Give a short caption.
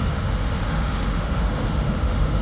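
A tram running along its street track: a steady low rumble with a faint whine, and a few light clicks.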